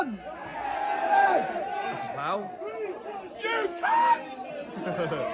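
Football crowd in the stands, many voices shouting and chattering at once, with a few loud shouts close by, the loudest just after the start and about three and a half seconds in.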